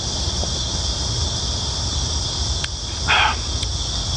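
Steady high-pitched chorus of insects, crickets by their sound, chirping continuously, with a single click a little before halfway and a short breathy puff just after it.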